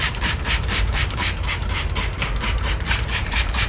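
Hand trigger spray bottle squirting water onto a glass window in rapid, evenly spaced hissing bursts, several a second.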